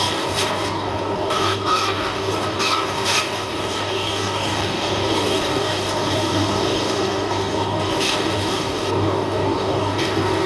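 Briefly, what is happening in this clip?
Bandsaw running steadily with a constant hum, its blade cutting a hurley blank out of an ash plank, with short rasps now and then as the wood is fed through.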